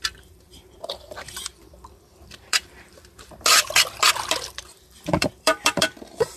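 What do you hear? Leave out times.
Metal spoon and steel cooking pots clinking and scraping as a thick filling is spooned from one pot into another.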